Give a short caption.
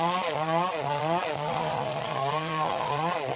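A homemade engine-driven circular sawmill runs and cuts timber into planks.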